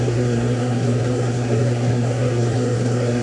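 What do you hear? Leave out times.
Ventilation fan running with a steady, unchanging hum and a low drone.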